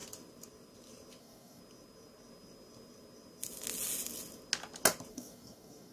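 Hand soldering on a small circuit board: a few faint handling ticks, then, about three seconds in, a brief hiss of flux sizzling as solder wire melts at the iron tip, followed by two or three sharp clicks.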